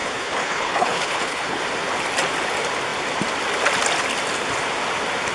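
Shallow river running steadily over a rocky bed, a constant rush of water, with a few faint ticks.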